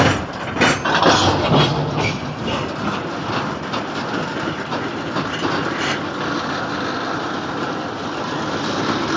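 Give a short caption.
Loaded coal hopper cars rolling slowly past, steel wheels clicking over the rail joints.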